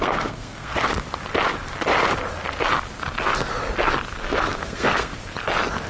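Footsteps of one person walking at a steady pace on dry, gritty dirt, a little under two steps a second.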